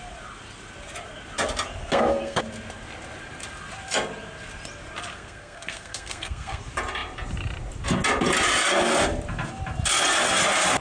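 A rusty metal sheet clanking and knocking a few times as it is handled, followed by two long stretches of loud scraping, rattling noise.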